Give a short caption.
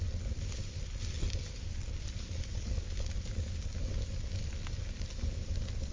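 Wood fire burning in an open-hearth fireplace: a steady low rumble and hiss of the flames, with scattered sharp crackles and pops of the burning logs.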